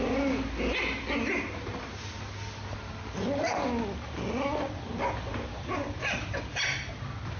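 Lhasa apso puppy barking in several short bursts, with a few sharp knocks in between.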